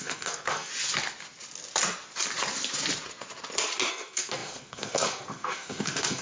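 Hands handling comic books in rigid plastic top loaders and a cardboard backboard: scattered clicks, taps and crinkly rustling of plastic and card.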